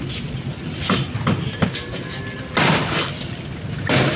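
Chopping at a fallen banana plant's thick stalk with a blade: a few light knocks, then two loud, sharp chops about a second and a half apart.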